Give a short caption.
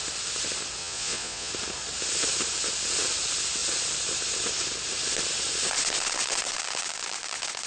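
Ground fountain firework spraying sparks with a steady hiss.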